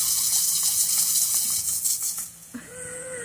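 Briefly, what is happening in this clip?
Water hissing hard from a garden hose spray nozzle in two long spells.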